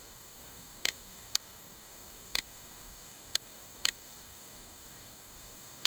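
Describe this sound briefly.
Computer mouse button clicking.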